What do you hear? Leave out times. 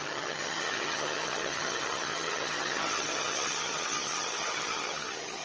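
Innoliving hair dryer blowing steadily into a freezer compartment to melt built-up ice.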